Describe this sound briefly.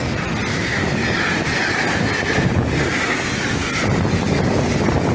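A long freight train passing close by at speed. Its wagon wheels clatter steadily over the rail joints, with a high wheel squeal that comes and goes.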